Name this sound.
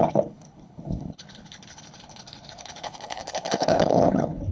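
water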